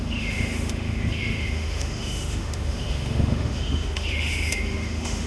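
A bird calling over and over in short high notes that each drop in pitch, roughly one a second, over a steady low rumble and a few faint clicks.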